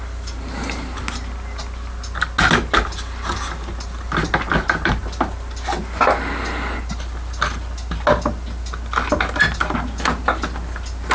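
Orange quick-release bar clamps being fitted and tightened on a wooden jig on a wooden workbench: a sharp knock about two seconds in, then runs of small clicks and clatter. A faint steady low hum runs underneath.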